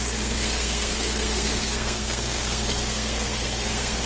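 Shredded Oaxaca cheese sizzling softly as it melts on a hot electric griddle, the hiss easing a little about two seconds in, over a steady low hum.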